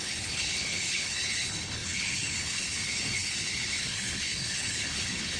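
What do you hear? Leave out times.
Norfolk Southern freight cars rolling past close by: a steady rumble of steel wheels on rail.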